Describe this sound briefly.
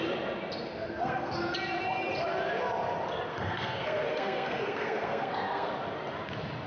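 Several people's voices talking at once and echoing in a gymnasium during a break in play, with a few sharp knocks from a basketball being bounced.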